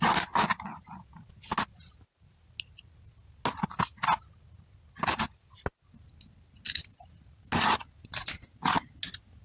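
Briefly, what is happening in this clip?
Bicycle rear derailleur parts being handled and fitted together: small metal and plastic pieces, jockey wheels, bolts and washers, clicking, tapping and rattling against each other and the plastic parts tray in short, irregular bursts.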